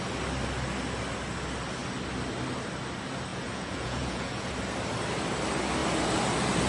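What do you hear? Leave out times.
Profile sanding machine running, its rotating sanding heads and abrasive-strip brush wheels spinning, a steady rushing noise over a low motor hum.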